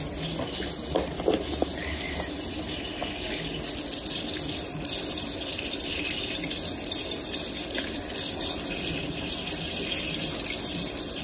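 Hang-on-back aquarium filter's outflow trickling steadily into the tank water, with two brief clicks about a second in.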